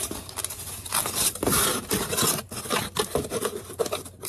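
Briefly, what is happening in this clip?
Packing materials being handled: irregular scraping, rustling and tearing.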